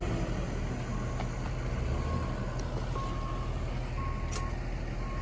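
Diesel engine of heavy earthmoving machinery running steadily, with its reversing alarm giving short, even beeps about once a second. A single sharp knock about four and a half seconds in.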